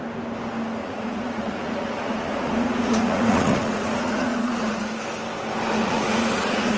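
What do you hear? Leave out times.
Street traffic.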